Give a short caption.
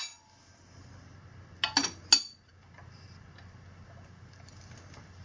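Steel breaker bars and sockets clinking and clanking against each other and the engine as they are fitted to the cam sprocket bolt and the crankshaft bolt. The sound comes as short clusters of sharp metallic clinks, some ringing briefly.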